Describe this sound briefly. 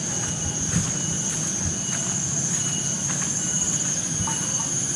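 Insects chirping in a continuous high-pitched trill that pulses rapidly, with fainter, higher chirps coming and going over it.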